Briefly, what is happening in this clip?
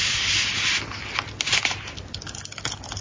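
Plastic and padded-mailer packaging handled by hands: crinkling, rustling and scraping as a photocard in its sleeve goes into a plastic zip bag and the bag into a bubble mailer.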